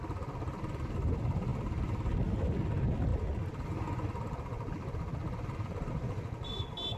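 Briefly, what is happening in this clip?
Royal Enfield Classic 350's single-cylinder engine running steadily under way, heard from the handlebars with road and wind noise.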